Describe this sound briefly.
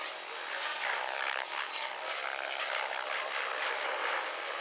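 Radio-controlled model helicopter flying aerobatics: motor and rotor blades running, the pitch rising and falling over and over as it flips and tumbles.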